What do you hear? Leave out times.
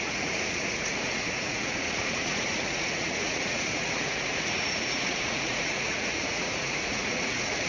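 Floodwater of the swollen Manjira River rushing steadily past a causeway, a continuous even roar of fast muddy current.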